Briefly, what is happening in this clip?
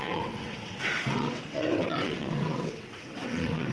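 Piglets grunting: a rapid, irregular string of short calls that goes on throughout.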